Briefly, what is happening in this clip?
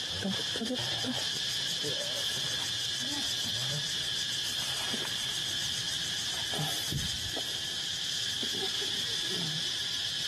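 A steady, high insect chorus of crickets or cicadas.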